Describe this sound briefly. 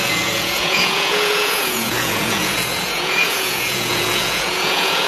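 Table saw ripping a 2x6 lengthwise into a 1-inch strip. The blade runs through the cut steadily, with a slightly wavering pitch as the board is fed past it.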